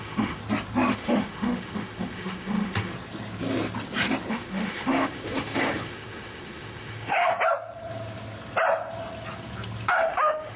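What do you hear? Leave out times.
A shaggy sheepdog and her pup at play: a run of short low grumbling growls.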